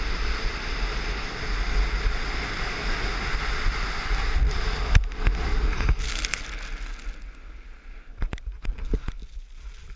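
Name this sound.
skiing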